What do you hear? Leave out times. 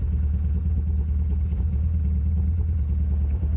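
Touring motorcycle's engine running while the bike slows to a stop, with rising and falling pitch as it is throttled and decelerated.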